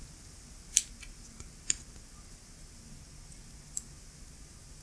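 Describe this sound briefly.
A handful of light, sharp metallic clicks at irregular intervals.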